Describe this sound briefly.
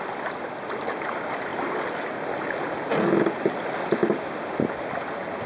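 Steady rush of wind and choppy water along the hull of a sailing kayak running fast in strong wind.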